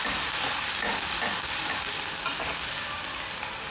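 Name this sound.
frying food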